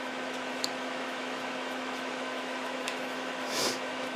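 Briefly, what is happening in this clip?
Small electric fan running with a steady hum and whine over soldering of a stained-glass panel.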